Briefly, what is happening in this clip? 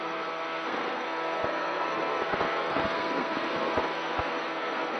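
An electric model plane's brushless motor and propeller whining.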